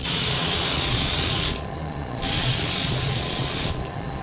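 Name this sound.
airbrush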